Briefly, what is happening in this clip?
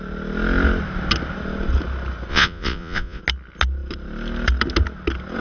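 Dirt bike engine revving up and down as it is ridden along a woodland single track, heard from on the bike.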